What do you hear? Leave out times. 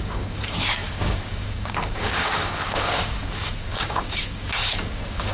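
Handling of a plastic CD jewel case and its paper inserts: soft rustling of paper and scattered clicks and taps of the plastic case.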